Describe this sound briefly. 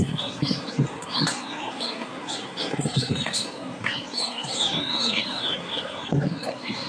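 Many small birds chirping and twittering busily, short high calls overlapping one another. A few low thumps break in.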